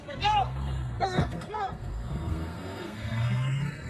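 A Ford sedan's engine revving as the car speeds away, swelling twice and loudest near the end, with people shouting over it in the first couple of seconds.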